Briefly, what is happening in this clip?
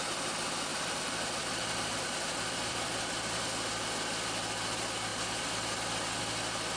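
Cadillac's LS-series V8 engine idling steadily under the open hood: an even low hum with a broad hiss over it, unchanging throughout.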